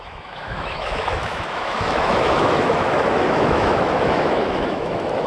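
Surf washing in around the legs: a rushing hiss of water that swells about a second in and eases off near the end.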